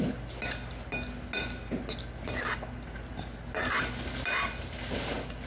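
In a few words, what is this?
cutlery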